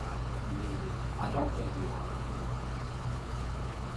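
Steady low hum and hiss under a recorded phone call, with faint speech briefly near the start and again about one and a half seconds in.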